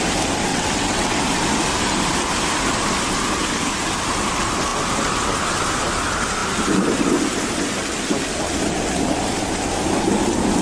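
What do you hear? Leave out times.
Howling wind.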